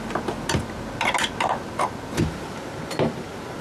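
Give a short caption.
Steel ER20 collets being handled and set into a 3D-printed PLA collet carousel: a string of irregular light clicks and knocks, some in quick pairs.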